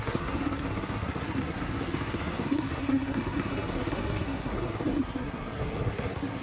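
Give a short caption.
Go-kart engine running under throttle, heard from the driver's seat.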